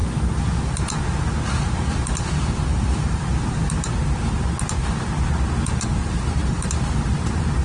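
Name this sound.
keyboard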